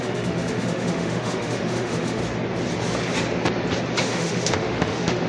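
Steady low hum of room noise, with a few light clicks and taps of handling in the second half.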